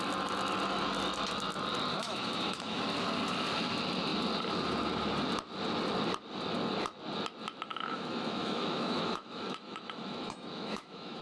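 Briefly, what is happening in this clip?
Hammer forging of leaf spring steel.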